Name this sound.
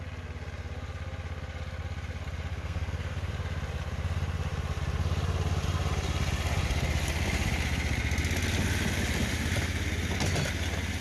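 snow machine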